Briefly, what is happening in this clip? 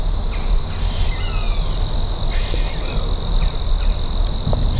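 A steady high-pitched insect drone, cricket-like, holding one pitch throughout.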